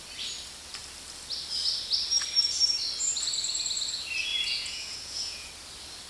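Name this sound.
songbird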